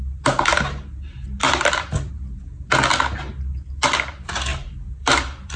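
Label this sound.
plastic moulds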